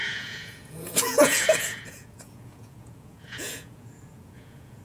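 A man's stifled laughter: a hard rush of breath, then a louder wheezing burst with short squeaky catches, and one more sharp breath about three and a half seconds in.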